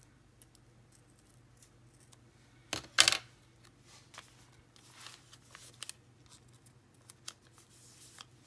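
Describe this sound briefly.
Clear plastic compartment sticker box being handled and opened: scattered sharp clicks and knocks of its plastic.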